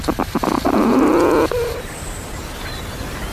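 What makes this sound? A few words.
outdoor ambience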